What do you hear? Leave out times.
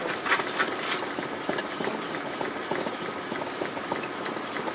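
Kitchen knife blade being honed by hand on a wet natural whetstone, most likely a Tamba aoto: a steady, grainy wet scraping of steel sliding back and forth across the stone.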